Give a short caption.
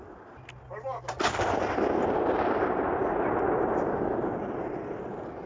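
M109 self-propelled howitzer firing.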